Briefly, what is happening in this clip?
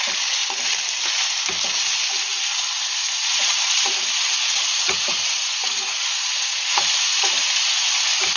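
Chopped tomatoes and small onions sizzling in hot oil in a non-stick pan: a steady frying hiss, with a spatula stirring and knocking against the pan at irregular moments. The tomatoes have just gone in to cook until soft for a gravy.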